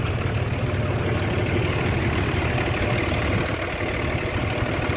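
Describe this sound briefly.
Pickup truck's turbo-diesel engine idling steadily with diesel clatter, just after its first start on fresh oil treated with a friction-reducing additive.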